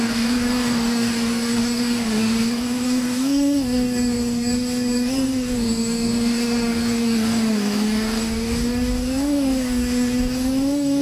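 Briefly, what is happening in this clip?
Electric motors and propellers of a small camera drone, heard loud from the camera on the drone itself.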